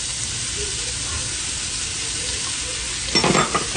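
Diced celery and carrots sizzling steadily in butter and oil in an enamelled pot, a soft, even frying hiss. Near the end, a quick run of sharp clinks as a small glass prep bowl is set down.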